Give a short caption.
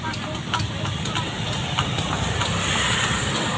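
Ride in a horse-drawn cart through street traffic: a steady background of motorcycle and car engines, with many small clicks and knocks from the moving cart and the horse's hooves, and voices now and then.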